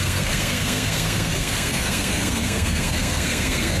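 Steady city street traffic noise: a low, even hum of road vehicles with no single distinct event.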